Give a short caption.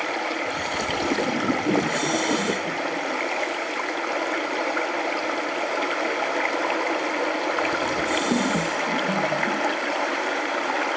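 Underwater recording of scuba divers' breathing: a steady rush of water.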